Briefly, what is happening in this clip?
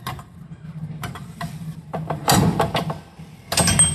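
Metal clicks, clinks and knocks of hand tools and engine parts being handled while a Honda CD70 engine is stripped from its frame, with several sharp knocks.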